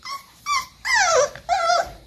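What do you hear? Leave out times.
Five-week-old Cavalier King Charles spaniel puppies play-fighting.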